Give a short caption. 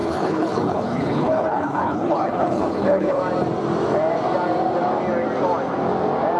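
Several AMCA speedway cars' engines running at once, their pitches rising and falling as the cars move on a dirt oval.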